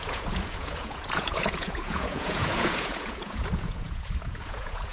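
Small waves washing against a rocky shore, with gusty wind rumbling on the microphone; one wash swells up about halfway through.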